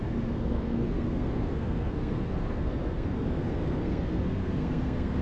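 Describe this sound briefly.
Mercedes S65 AMG's twin-turbo V12 running at a steady high speed, a faint even engine drone under a constant rush of wind and road noise, with no revving or gear changes.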